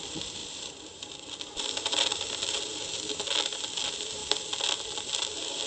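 Crackle, hiss and scattered clicks of vinyl surface noise from a 45 rpm record on a portable turntable, with the stylus in the run-in groove. The noise gets louder with a sudden step about two seconds in.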